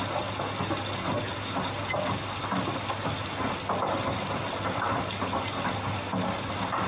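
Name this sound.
washing machine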